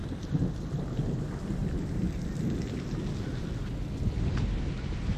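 Steady rain falling, with a continuous low rumble of thunder from the storm.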